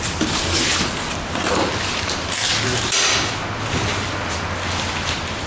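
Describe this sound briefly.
Scattered knocks, clunks and rustling from parts and packaging being handled and set down on a steel worktable.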